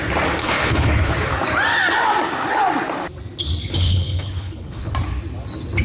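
Badminton rally on a wooden court: rackets striking the shuttlecock with sharp pops, a few shoe squeaks on the floor about two seconds in, and footfall thuds.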